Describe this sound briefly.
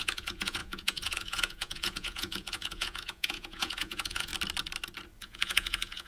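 Fast typing on a Rosewill RK-9000 V2 mechanical keyboard with Cherry MX Red switches, keycaps bottoming out in a dense run of sharp plastic clicks.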